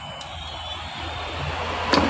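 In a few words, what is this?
starter motor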